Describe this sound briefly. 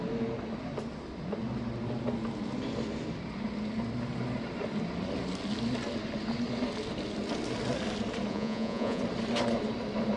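Segway x2 off-road self-balancing scooter riding along a dirt track: its electric drive gives a whine that rises and falls in pitch as the speed changes, over a steady rush of tyre and wind noise.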